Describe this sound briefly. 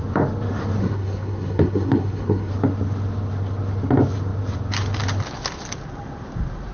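A kitchen knife cutting through puff pastry sheets on a wooden cutting board.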